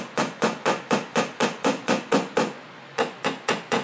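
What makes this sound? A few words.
hammer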